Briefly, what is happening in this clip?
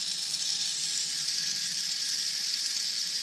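Small servo drive motor of a 3D-printed 1/32 RC car running steadily, whirring through its plastic gears and cardan shaft.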